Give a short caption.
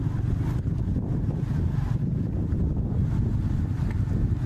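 Vehicle driving along a rough unpaved road.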